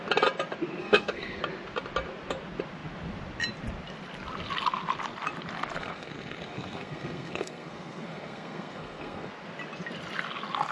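A few sharp metal clinks and taps from a stainless steel French press as its plunger is pushed down. Then brewed coffee pours from the press into an insulated steel tumbler twice, first into one cup about four and a half seconds in, then into a second cup near the end.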